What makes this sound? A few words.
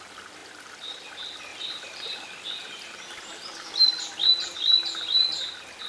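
birds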